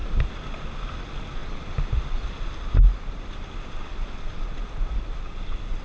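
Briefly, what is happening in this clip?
Rushing river water and wind on the microphone of a camera riding on an inflatable raft, a steady noise with a low rumble. A few short low thumps break in.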